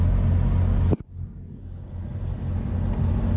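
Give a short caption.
A diesel truck engine idling steadily.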